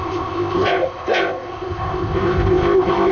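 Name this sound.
train horn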